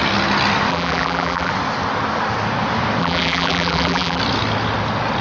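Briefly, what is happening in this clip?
Steady engine-like noise, as from a motor vehicle: a continuous hiss over a low hum.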